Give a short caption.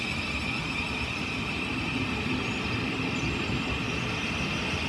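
Thameslink Class 700 electric multiple unit pulling out of the platform. Its traction equipment gives a steady high-pitched whine of several tones over the low rumble of wheels on the rails, and the sound swells louder as the carriages pass.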